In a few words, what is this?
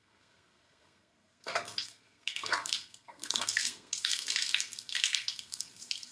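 water tap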